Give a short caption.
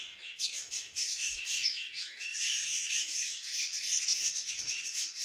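Budgerigars chattering in a courtship warble.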